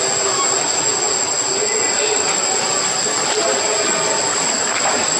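Steady, high-pitched drone of an insect chorus, with a few faint ticks.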